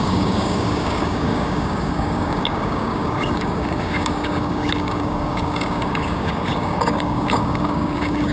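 A bicycle rolling along asphalt, picked up by a handlebar-mounted GoPro Hero 2: a steady rumble of tyre and wind noise with a faint hum. About six sharp clicks and rattles are scattered through the second half.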